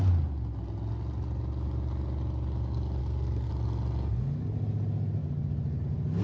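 A drag-racing car's engine blipped in a sharp rev, settling into a rough steady idle that steps up in speed partway through, revved once more and then shut off abruptly near the end.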